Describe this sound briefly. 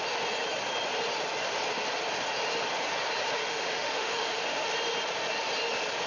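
Norfolk Southern freight train rolling past with steady wheel-on-rail clatter.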